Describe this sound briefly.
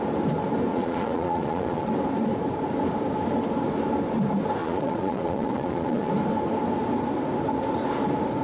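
Appenzeller Bahnen metre-gauge electric train running steadily along the line, heard from the driver's cab.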